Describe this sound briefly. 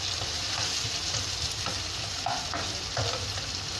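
Sliced onion, garlic and diced potato sizzling in oil in a nonstick wok, stirred with a plastic ladle.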